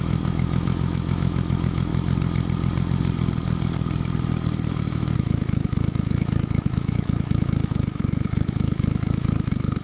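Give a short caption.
Home-built scale model multi-cylinder overhead-valve petrol engine running steadily, with a rapid, even firing beat.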